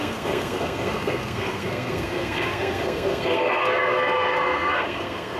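O-gauge model train running on three-rail track with a rhythmic clatter of wheels, then its whistle sounding a steady chord for about a second and a half, starting about three and a half seconds in.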